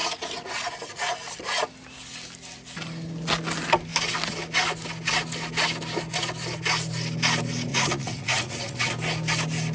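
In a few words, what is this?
hand plane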